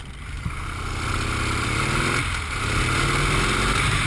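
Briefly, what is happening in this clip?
Chopper-style motorcycle pulling away.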